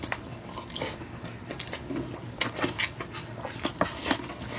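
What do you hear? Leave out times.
Close-up mouth sounds of eating braised chicken feet by hand: wet chewing, lip smacking and sucking as the gelatinous skin is pulled off the small bones, with many sharp clicks scattered throughout.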